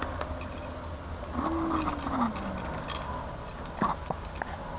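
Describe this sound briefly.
Mostly quiet.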